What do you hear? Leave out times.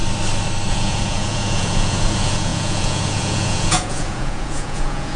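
Calico cat purring close up while being stroked.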